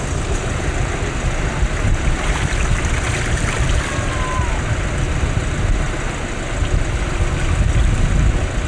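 Sea-Doo Wake 230 personal watercraft running out on the water, heard under wind rumbling on the microphone, with the rumble growing stronger near the end.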